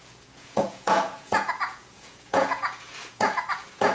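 Talking McDonald's Happy Meal Minion toy, vampire Stuart, playing its recorded Minion laugh through its small speaker in several short bursts, each starting sharply.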